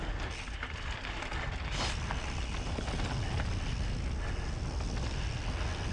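Mountain bike riding down a dirt trail: wind buffeting the microphone over tyre noise and the bike rattling, with one sharp clack about one and a half seconds in.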